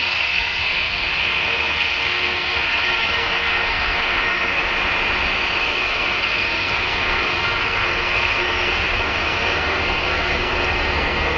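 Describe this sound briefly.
Twin-engine British Airways Airbus jet at taxi power, its engines giving a steady whine over a rushing noise.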